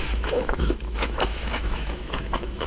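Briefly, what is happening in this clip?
A person chewing food up close, with many small crisp crunches through the mouthful.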